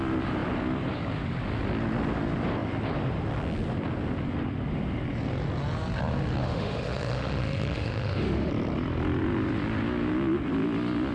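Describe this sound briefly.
Motocross bike engine running hard under the rider, its pitch rising and falling over and over as the throttle is worked and the gears are changed.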